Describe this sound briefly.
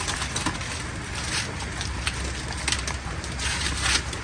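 Light clicks, knocks and rustling as a foil-wrapped rack of ribs is set onto the wire rack of an open Masterbuilt electric smoker, over a low steady background rumble.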